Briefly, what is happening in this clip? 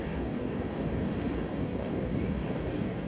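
Freight train cars, covered hoppers and tank cars, rolling past close by: a loud, steady rumble of steel wheels on rail.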